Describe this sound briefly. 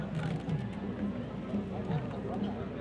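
Spectators' voices: several people talking at once in indistinct, overlapping chatter, at a steady level.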